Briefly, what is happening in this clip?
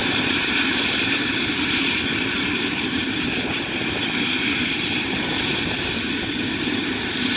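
Devon Air Ambulance helicopter's turbine engine running with the aircraft on the ground before lift-off: a steady high whine made of several held tones over a lower hum, swelling a little a few times.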